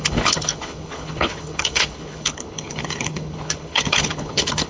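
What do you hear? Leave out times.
Metal hardware clinking and clicking as nuts, bolts and a wrench are worked to mount LED pod lights on a metal bracket. The sharp clicks come irregularly, over a faint steady low hum.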